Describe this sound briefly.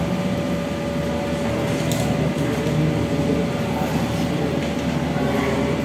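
Steady room hum with a thin constant whine through it, a low indistinct murmur, and a few faint light clicks.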